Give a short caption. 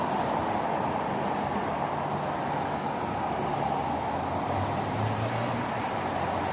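Steady road traffic noise: cars passing continuously along a multi-lane city ring road, their tyres and engines blending into a constant rush.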